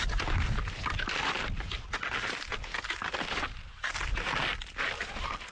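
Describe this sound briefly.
Uneven crunching and scraping of a ski tourer moving uphill over frozen, crusty snow on a skin track.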